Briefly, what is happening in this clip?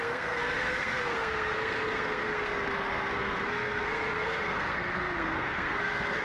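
Small dirt-track sprint car's engine running hard at racing speed, heard on board.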